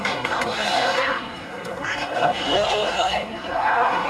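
Several voices shouting and calling at an outdoor football match, high-pitched cries that rise and fall, with one longer held shout about two and a half seconds in.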